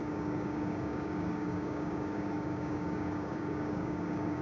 burg/wupper, schlossplatz: seilbahn - the city, the country & me: chairlift - dc motor
the city, the country & me: may 6, 2011
Solingen, Germany, 6 May 2011, ~12:00